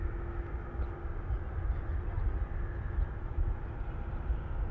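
Boeing 787-8 jet engines running steadily at a distance, with a faint steady hum that fades out about halfway through, over a gusty low rumble of wind on the microphone.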